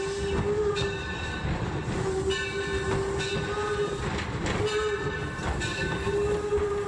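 Steam locomotive whistle blowing a steady single note in the road-crossing pattern: two long blasts, a short one, then a long one. Underneath is the running noise of the moving train, with regular clicks from the wheels.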